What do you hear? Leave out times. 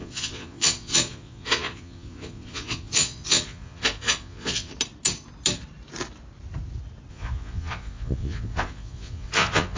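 Hand ratchet clicking in short bursts as the road wheel's bolts are run in and tightened, groups of sharp ticks with pauses between.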